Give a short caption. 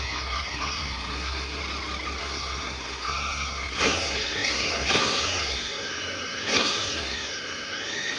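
2011 Triumph Tiger 800 XC's 800 cc inline three-cylinder engine idling steadily.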